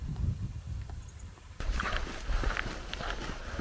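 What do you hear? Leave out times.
A hiker's footsteps on a gravelly dirt road.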